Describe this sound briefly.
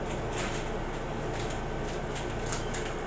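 Latex-gloved fingers handling and greasing a small plastic gear shaft, making faint scattered rubbing clicks, over a steady low hum.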